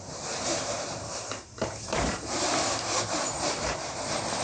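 A pleated fabric window shade being pulled down by hand, rubbing and rustling as it slides. There is a single sharp knock about two seconds in.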